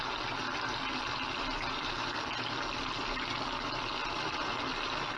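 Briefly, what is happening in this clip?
Flour-coated chicken back pieces deep-frying in hot oil in a stainless steel pan: a steady sizzle and bubbling that grows gradually louder as more pieces go in.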